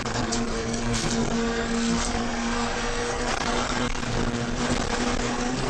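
Ford Fiesta R2 rally car's 1.6-litre four-cylinder engine running hard at high revs, heard from inside the cabin. It holds a fairly steady pitch, eases off briefly a little past halfway and picks up again, with a short hiss about half a second in.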